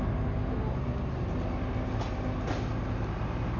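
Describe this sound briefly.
Large forklift's engine running steadily with a low, even drone, with a couple of light clicks from a wheeled chip conveyor being rolled across concrete.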